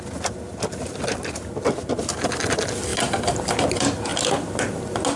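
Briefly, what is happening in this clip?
Irregular small clicks and taps from hand screwdrivers turning the switch and cover-plate screws and from a plastic wall plate being fitted over the switch.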